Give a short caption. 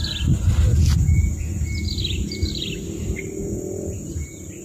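A bird calling over and over.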